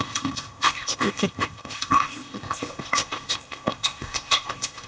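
A person chewing and eating close to the microphone: irregular wet mouth clicks and smacks, several a second, with a sharper, louder click about two seconds in and another about three seconds in.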